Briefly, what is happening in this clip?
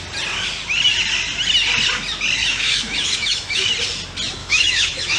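Many birds calling at once: a dense, unbroken chorus of short, quick squawks and chirps.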